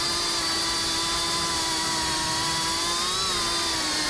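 GEPRC Cinelog35 FPV drone's brushless motors and propellers buzzing at a steady cruising throttle, with a brief rise in pitch a little over three seconds in. Heard through the onboard camera's microphone.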